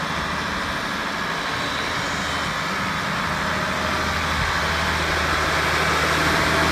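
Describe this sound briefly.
International 5488 tractor's six-cylinder diesel engine running as the tractor drives around.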